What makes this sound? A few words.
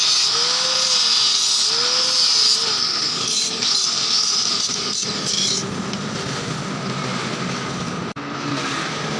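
angle grinder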